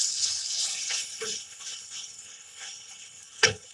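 Raw chicken mince sizzling in hot ghee in a pan, the hiss slowly dying down, with a spatula scraping and one sharp knock against the pan near the end.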